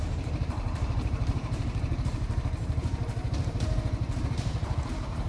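An engine running steadily at idle-like speed, with a fast, even low throb.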